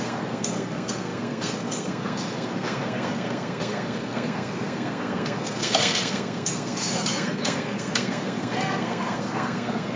Muhlenberg College Generals Quarters, West Chew Street, Allentown, PA, USA - GQ Grill counter
recording taken at the counter by the grill in the Generals Quarters